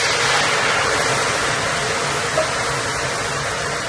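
White wine poured into a hot pan of toasted risotto rice with oil and butter, sizzling loudly as it hits the hot pan and boils off. The steady hiss eases slightly near the end.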